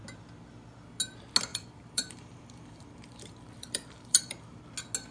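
Metal knife clinking and scraping against a glass measuring cup while stirring chopped soft-plastic bait remelt with heat stabilizer: about a dozen sharp, irregular clinks with a short ringing tail. A faint steady hum runs underneath.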